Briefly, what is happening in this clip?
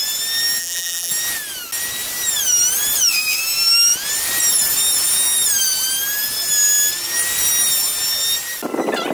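Handheld electric router running with a high whine that dips and recovers in pitch as the bit cuts along the edge of a clamped wooden board. This whine takes up roughly the last two-thirds. Before it there is a steadier machine hiss.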